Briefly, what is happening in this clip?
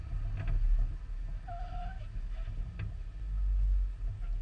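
Jeep crawling slowly over rough slickrock, a steady low rumble of engine and drivetrain with occasional sharp knocks scattered through it.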